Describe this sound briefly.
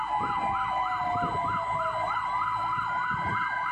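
Fire engine sirens heard from inside the cab.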